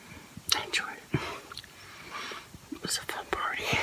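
A woman whispering close to the microphone in short breathy phrases, with a few sharp mouth clicks between them.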